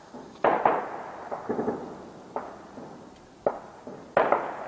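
Gunfire echoing across a neighbourhood: about ten irregular single shots and short clusters over five seconds, each crack followed by a ringing echo.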